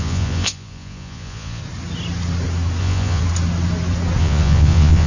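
Wind rumbling on the microphone, a steady low rumble that slowly grows louder, broken by two sharp clicks about half a second in and near the end.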